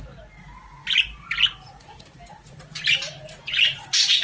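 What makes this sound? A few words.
budgerigar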